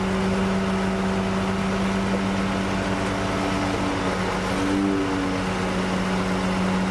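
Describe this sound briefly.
Heavy diesel engine of a tipping dump truck running at steady raised revs.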